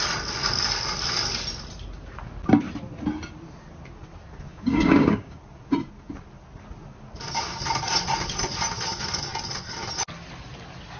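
Metal parts clanking and knocking a few times, the loudest a short clatter a little after halfway, between stretches of steady machine noise at the start and again later on.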